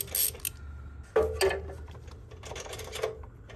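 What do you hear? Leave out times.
Hand ratchet with a socket extension clicking in quick runs as it backs out the half-inch bolts holding a motorcycle oil tank.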